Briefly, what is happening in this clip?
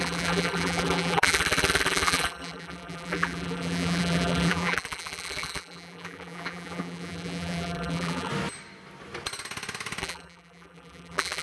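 Excavator-mounted hydraulic breaker hammering its chisel into asphalt and concrete pavement, breaking it up. The rapid hammering stops and starts several times, with the machine's engine running underneath.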